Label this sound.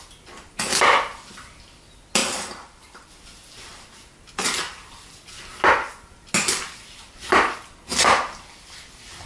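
spoon and bowl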